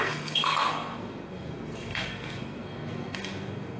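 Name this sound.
footsteps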